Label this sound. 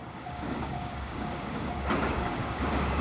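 diesel railcar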